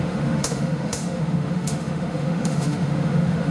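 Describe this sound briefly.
A wooden spatula scrapes and tosses fried rice around a wok in many short, irregular strokes over a steady sizzle of the rice frying.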